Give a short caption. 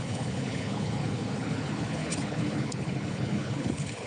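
A motor engine running steadily.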